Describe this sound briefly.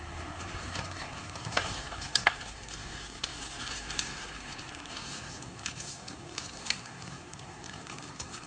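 A sheet of origami paper being folded and creased by hand: irregular crinkling and rustling, with sharp crackles as folds are pressed flat.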